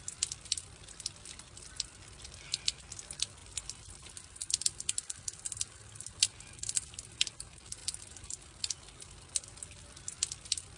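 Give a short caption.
Wood campfire crackling: a steady low rumble of burning with frequent sharp, irregular pops and snaps.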